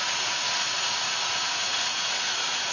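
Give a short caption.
Electric knife grinder running, grinding the corner of a stainless steel plate clean.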